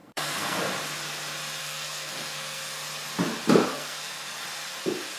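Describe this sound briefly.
Building-site noise: a power tool starts abruptly and runs with a steady whirr, while a dozen or so sharp knocks come at irregular intervals.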